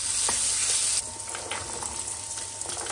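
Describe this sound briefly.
Food sizzling in a pan while it is stirred.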